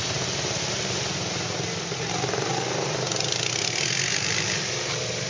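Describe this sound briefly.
ATV (quad bike) engines running and revving, one four-wheeler driving through deep muddy creek water while others run close by.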